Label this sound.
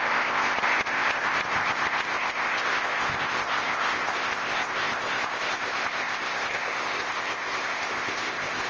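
applause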